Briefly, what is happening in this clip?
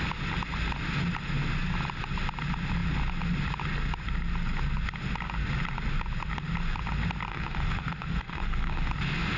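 Cessna 150's four-cylinder Continental O-200 engine and propeller running steadily, heard from outside the cabin with heavy wind buffeting on the microphone.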